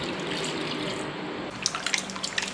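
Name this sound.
washing meat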